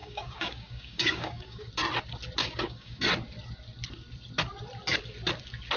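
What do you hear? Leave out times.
A spoon stirring penne and tomato sauce in a metal pan, with irregular clicks and scrapes as it knocks and drags against the pan's sides, over a faint steady hum.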